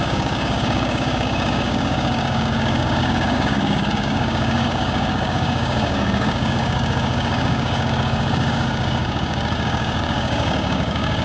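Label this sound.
tractor engine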